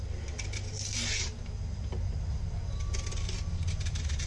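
Serrated kitchen knife cutting and scraping the thick peel off raw green bananas: faint intermittent scrapes and small clicks over a steady low hum.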